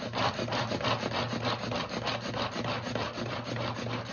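Handheld pull-cord food chopper being pulled over and over to chop garlic. Each pull gives a rasping whir as the cord spins the blades, in an even rhythm of about four strokes a second.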